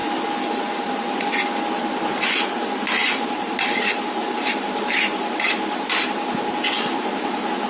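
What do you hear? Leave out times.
A metal spoon scraping across a plate in about ten short, irregular scrapes as food is scooped up, over a steady background hum.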